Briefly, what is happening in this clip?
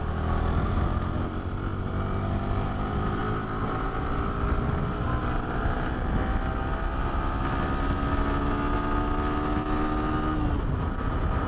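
Yamaha motorcycle riding through city traffic, heard from the rider's seat: steady engine and road noise.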